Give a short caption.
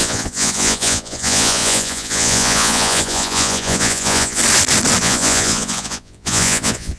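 Hook-and-loop (Velcro) straps ripped apart right at the microphone: a loud, scratchy tearing that goes on almost without a break, pausing briefly a few times.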